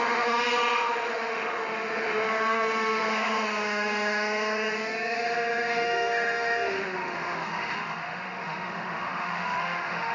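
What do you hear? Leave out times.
A pack of sport trucks racing around a paved oval, several engines running hard at once, their pitches rising and falling as they accelerate and lift through the turns.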